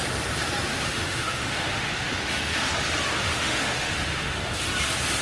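Small waves washing onto a sandy beach, with wind buffeting the microphone in a steady low rumble.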